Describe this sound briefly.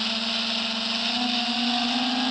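FPV quadcopter's brushless motors and propellers whining with a high hiss, heard from the onboard camera.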